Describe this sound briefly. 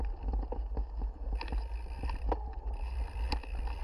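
Mountain bike ridden along a rough forest dirt trail, heard from a camera mounted on the bike: a steady low rumble of tyres and wind on the microphone, with frequent rattling clicks and knocks as the bike jolts over bumps.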